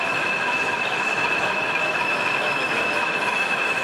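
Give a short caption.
Sound-fitted model of a BR Class 40 diesel locomotive idling: a steady engine sound from its speaker, with the class's high, steady turbocharger whistle over it.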